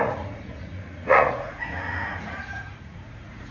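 Two short dog barks, about a second and a half apart, followed by a rooster crowing in the background, its call falling in pitch near the end.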